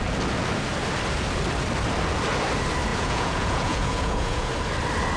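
Nyiragongo's lava lake churning, a steady rushing noise, with a faint high hum coming in about halfway through.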